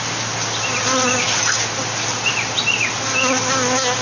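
Italian honey bees buzzing around a top-bar hive, with several short buzzes as bees fly close past the microphone from about half a second in.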